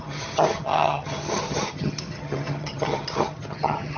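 A person eating noisily: slurping from a small porcelain bowl and chewing, with a few light clinks of a utensil against the bowl.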